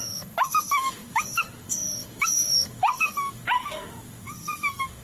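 German Shepherd puppy barking in a run of short, high-pitched yips, in quick bursts of two or three. It is fearful barking at an older dog the puppy is afraid of.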